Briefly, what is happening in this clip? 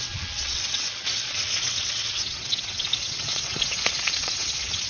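A whole small octopus sizzling in oil on a hot flat iron griddle: a steady frying hiss with scattered small pops and crackles.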